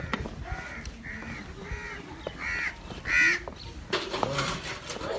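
Crows cawing: about seven caws in a row, roughly two a second, the loudest about three and a half seconds in.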